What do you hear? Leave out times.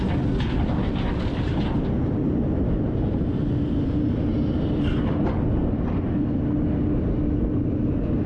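Takeuchi TB2150 excavator's diesel engine running steadily under working load, with a constant hum.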